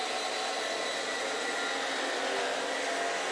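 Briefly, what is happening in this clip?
Abrasive cut-off saw running and cutting steel bar: a loud, steady grinding hiss with several held tones.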